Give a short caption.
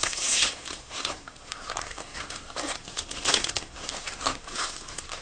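Clear plastic bag crinkling and crackling irregularly as a pair of gloves is pushed back into it.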